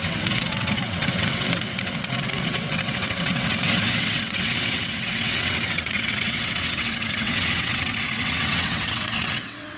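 Multi-engine modified-class pulling tractor's engines running loud. The sound drops off abruptly near the end.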